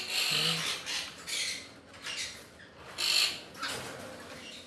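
Senegal parrot chicks giving short, raspy, hissing calls, one about every half second.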